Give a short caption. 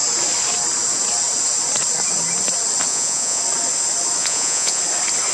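Steady high-pitched drone of an insect chorus, such as cicadas or crickets, holding even throughout.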